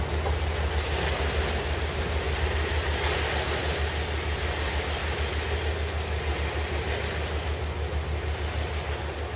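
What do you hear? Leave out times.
Wind buffeting the microphone.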